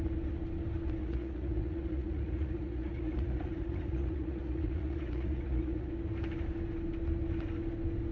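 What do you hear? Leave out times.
Airliner cabin noise during taxi: the jet engines' steady hum over a low rumble from the rolling aircraft, with a few soft knocks scattered through it.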